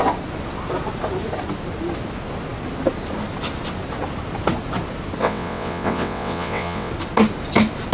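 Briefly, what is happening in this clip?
Plastic PVC pipe and elbow fittings knocking and clicking as they are handled and pushed together.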